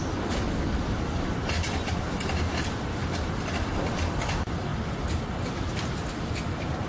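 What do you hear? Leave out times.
Light clicks and taps of small metal parts being handled as a brass boiler is fitted onto the steel firebox stand of a model steam engine. The clicks are scattered.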